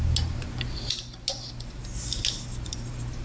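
A few light, sharp clicks and ticks, spaced irregularly, as rubber loom bands are stretched and slipped onto the plastic pegs of a Rainbow Loom, over a faint steady hum.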